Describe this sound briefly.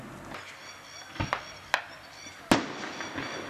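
A fireworks display's aerial shells bursting: a run of sharp bangs over a rumbling background.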